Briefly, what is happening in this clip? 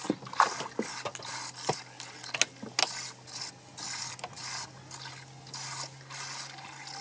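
Fishing tackle being handled.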